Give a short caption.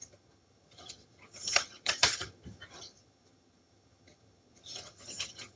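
Plastic wrap and cardboard of a trading-card blaster box being torn and handled to open it: three spells of crinkling rustle with sharp snaps.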